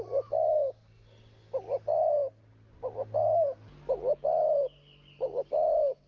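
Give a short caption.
Spotted dove cooing.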